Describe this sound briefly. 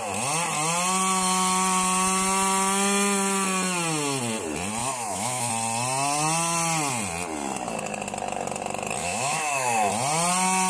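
Chainsaw cutting through a felled coconut palm trunk.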